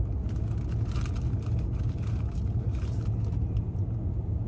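Steady low rumble of road and engine noise inside a moving car's cabin, with a few brief rustles of a chip bag in the middle.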